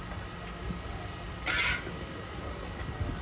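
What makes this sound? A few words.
spatula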